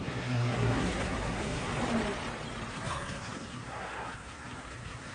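A 1930s saloon car's engine running as the car rolls slowly along a gravel drive, a steady low hum and rumble.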